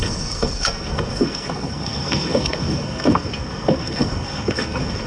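Water lapping against a plastic kayak hull, with a few light knocks and clicks from the boat over a low rumble of wind on the microphone.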